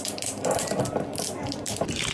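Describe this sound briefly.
Foil capsule on the top of a liquor bottle being peeled and twisted off by hand: an irregular run of small crinkles, crackles and clicks.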